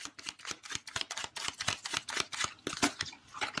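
Tarot cards being shuffled by hand: a rapid, irregular run of light clicks and slaps of card against card.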